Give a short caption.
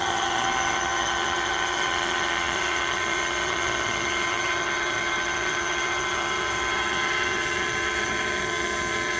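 Steady electrical hum from a La Pavoni Professional lever espresso machine with a PID temperature controller, made of several steady tones.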